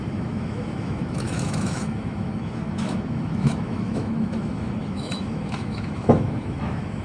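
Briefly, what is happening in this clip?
Building-site background.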